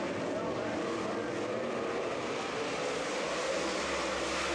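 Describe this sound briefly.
Several Super Late Model dirt-track race cars' V8 engines running hard as the pack races around the oval. The engine noise swells and eases as the cars pass.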